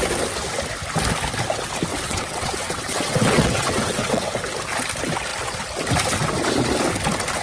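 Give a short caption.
Continuous, irregular splashing of many fish, red-bellied piranhas among them, thrashing in shallow water crowded inside a net.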